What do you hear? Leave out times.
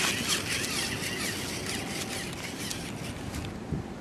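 Dense chattering of many birds at once, a mass of overlapping high chirps and squeals.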